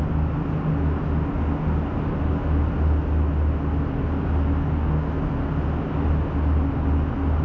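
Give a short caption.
Steady low drone of the Enterprise train's diesel engine idling at the platform, over a constant hiss of station noise.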